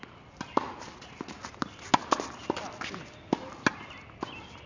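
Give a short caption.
Tennis rally on a hard court.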